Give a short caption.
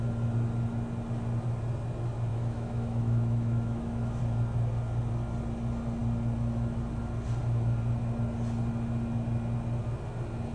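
Jomo Electric Railway 700-series electric train (ex-Keio 3000 series), heard from inside the passenger car.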